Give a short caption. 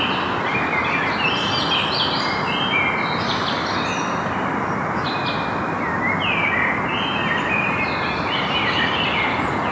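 Evening forest ambience: a chorus of many birds chirping and calling at once over a steady background hiss.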